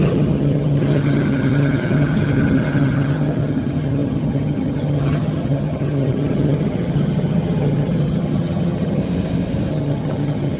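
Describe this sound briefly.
Truck engine heard from inside the cab, pulling away and accelerating: its pitch climbs as it pulls and drops back at each gear change, several times over.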